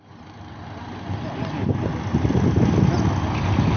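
Low, steady rumble of a river ferry's engines heard from the open vehicle deck, fading in over the first two seconds.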